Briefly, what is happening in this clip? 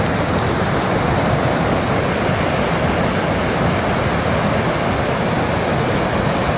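Steady rush of a small mountain river's waterfall pouring into a rock pool, with the stream running over rocks.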